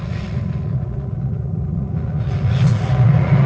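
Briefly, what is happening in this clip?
A home heating system kicking on.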